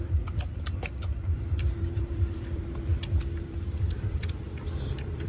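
A steady, loud low rumble with a faint hum in it, over which come many small sharp clicks and crackles from boiled eggshells being peeled and eaten by hand.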